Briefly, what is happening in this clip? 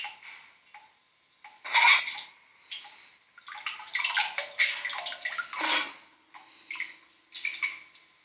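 Water dripping from a leaking roof into a metal bucket: a run of irregular drips and plinks, a few of them ringing on briefly.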